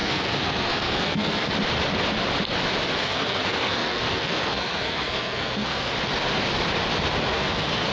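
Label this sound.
ocean waves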